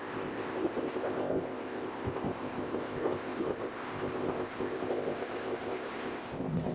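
Ocean surf breaking on a beach, a steady loud wash of water, with wind blowing over the microphone.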